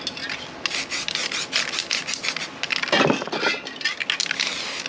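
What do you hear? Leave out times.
Aerosol spray-paint can sprayed in many short, quick bursts of hiss.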